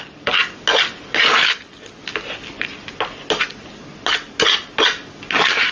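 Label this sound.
fork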